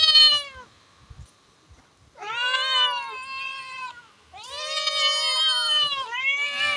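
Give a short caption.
Several kittens meowing over and over, each call rising and falling in pitch, some calls overlapping one another.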